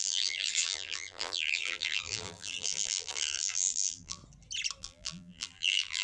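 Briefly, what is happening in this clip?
A flock of budgerigars chirping and singing all at once.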